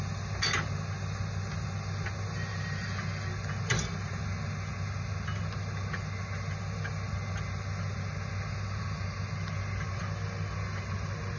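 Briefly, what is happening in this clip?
Diesel engine of a Hitachi ZX210 amphibious excavator running steadily under load as the machine crawls up a bank on its pontoon tracks.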